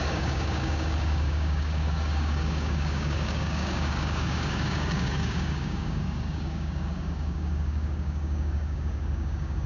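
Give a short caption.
Scania DC16 16-litre V8 diesel engine of a 550 kVA generator set running steadily at constant speed, heard up close.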